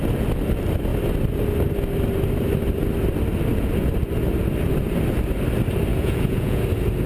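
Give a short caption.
Ford Mustang GT's 5.0 Coyote V8 launching from the line and accelerating hard down a drag strip, its pitch climbing through the gears, with rushing air over the car-mounted camera.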